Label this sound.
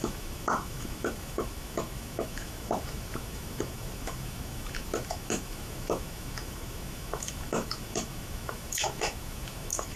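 lip smacking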